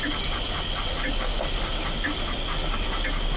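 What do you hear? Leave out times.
Retrol model steam beam engine running steadily. Its boiler hisses continuously, with a regular light ticking beat from the engine.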